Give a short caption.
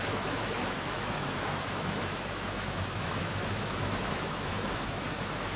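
Murchison Falls on the Nile.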